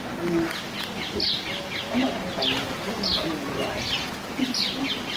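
Parakeets chattering: a run of short, high chirps, each falling in pitch, coming roughly every half second, with faint lower calls underneath.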